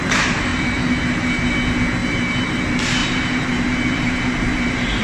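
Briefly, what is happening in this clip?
Spindle veneer rotary lathe and veneer clipper running: a steady mechanical hum whose motor tones slowly climb.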